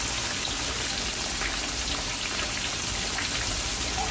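Kingfish pieces deep-frying in hot oil in a frying pan: a steady sizzle with many small crackles and pops.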